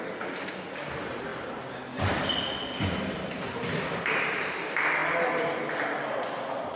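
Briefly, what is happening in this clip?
Table tennis balls clicking off bats and tables in irregular rallies from several tables at once, some hits ringing with a short high ping, in a reverberant hall.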